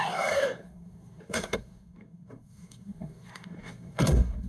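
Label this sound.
alarm siren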